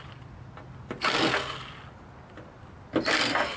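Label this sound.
cordless drill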